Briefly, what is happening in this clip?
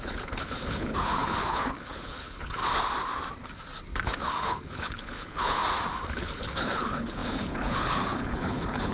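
Mountain bike riding fast down a dirt forest trail: steady rumble and rattle of knobby tyres and frame over the ground.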